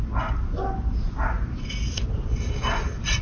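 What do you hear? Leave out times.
A steel scribe scraping along a steel bar held in a vise, in repeated short scratching strokes, over a steady low rumble. A dog barks a few times in the background.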